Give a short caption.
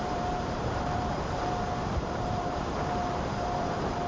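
Twin electric motors of an FPV foam plane whining at a steady pitch over wind rush on the onboard microphone.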